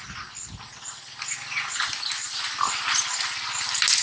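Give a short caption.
Small blade cutting and scraping a freshly caught fish by hand: scattered soft scrapes and ticks.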